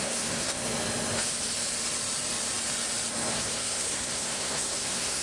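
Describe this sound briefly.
A 1000-watt hand-held laser cleaner ablating grime off white marble: a steady loud hiss.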